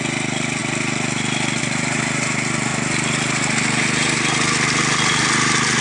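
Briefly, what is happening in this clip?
A walk-behind power tiller's engine runs steadily while the tiller churns through wet paddy mud.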